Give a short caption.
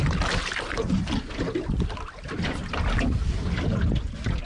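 Wind buffeting the microphone and water lapping against the hull of a small aluminium boat, with scattered knocks.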